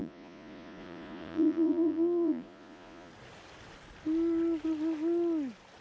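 Spinning reel's drag buzzing as a hooked fish pulls line off the spool, in three runs. Each run holds a steady pitch and then slides down as the spool slows, over the wash of sea water on rocks.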